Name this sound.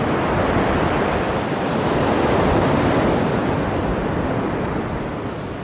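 rushing noise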